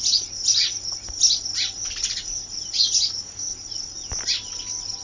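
Background chirping of insects and birds: a steady shrill high drone with short, falling chirps repeating at an uneven pace.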